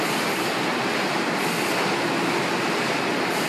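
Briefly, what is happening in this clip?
Poultry processing plant machinery running: the overhead shackle conveyor line and its equipment make a steady, loud mechanical din.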